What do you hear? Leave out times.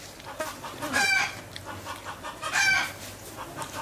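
A chicken calling in a repeated series.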